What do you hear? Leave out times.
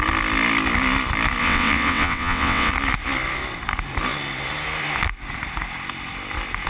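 Dirt bike engine revving hard around a motocross track, the revs rising and falling with the throttle, with a few short drops where the rider shuts off for gear changes and corners. Heavy wind rumble on the onboard microphone.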